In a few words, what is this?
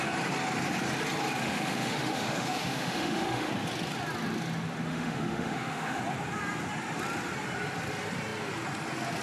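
go-kart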